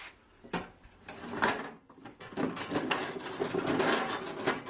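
Metal clattering and scraping as a lawn tractor's steel cutting deck is shifted and worked into place underneath the tractor. A few separate knocks come first, then denser rattling and scraping from about a second in until just before the end.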